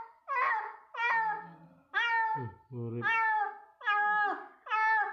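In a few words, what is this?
cat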